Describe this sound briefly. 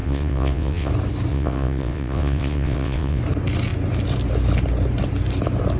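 A mother cat purring steadily while her kittens nurse.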